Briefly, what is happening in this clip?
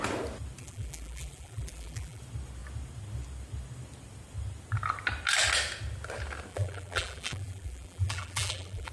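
Scattered clicks, taps and rustles of hands handling wires and a screwdriver at the terminal screws of a control-panel wiring board, over a low steady hum.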